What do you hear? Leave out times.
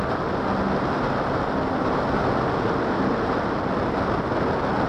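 Wind rushing over the microphone during a wingsuit flight, a steady loud rush of air.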